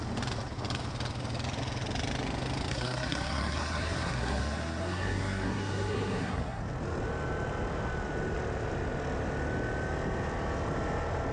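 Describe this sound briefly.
Vehicle engine running under way with steady road noise.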